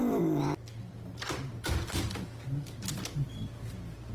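A cat's drawn-out meow that cuts off abruptly just under a second in. It is followed by a few scattered sharp clicks and taps.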